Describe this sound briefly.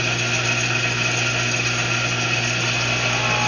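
Bench grinder fitted with a 3-inch buffing wheel switched on with a click.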